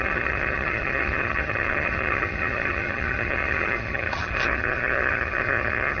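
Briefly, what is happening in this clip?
Steady static hiss from an Icom IC-756PRO HF transceiver's speaker on the 40-metre amateur band, as the receiver is tuned slowly up the band with no station coming through.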